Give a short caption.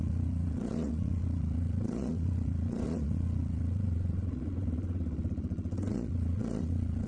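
Yamaha XMAX 250 scooter's single-cylinder engine running through an aftermarket Burnout GP Long full-system exhaust. It is revved over and over in short throttle blips on top of a steady running note.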